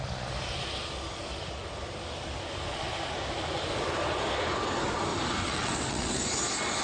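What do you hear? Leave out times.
Airliner engines running at the airport.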